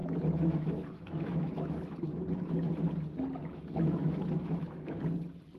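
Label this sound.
water tap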